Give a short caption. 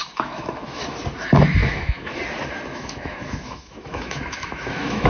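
Fabric rustling as baby clothes with paper tags are unfolded, handled and laid on a bed.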